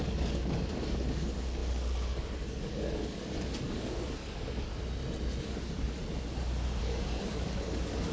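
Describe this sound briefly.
Passenger train cars rolling past close by: a steady rumble of wheels on the rails.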